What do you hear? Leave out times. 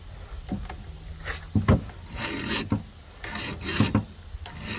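Flat file rasping back and forth across a chainsaw chain's raker (depth gauge) through a depth-gauge guide, lowering the rakers.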